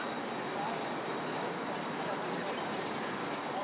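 Low-floor electric tram rolling in along street track: a steady rushing noise with a thin, steady high-pitched whine over it.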